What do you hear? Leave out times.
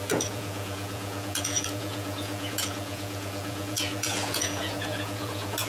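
A spoon clicking and clinking against a small ceramic bowl as sauce is scooped out and spooned onto a plate: scattered light clicks, about a dozen, over a steady low hum.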